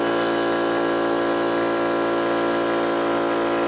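Yong Heng high-pressure PCP air compressor running steadily with an even mechanical hum, pumping its filter line up to around 3,000 PSI with the tank valve still closed.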